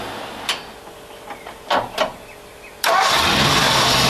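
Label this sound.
car engine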